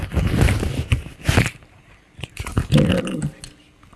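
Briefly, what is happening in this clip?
Crackling, rustling noise.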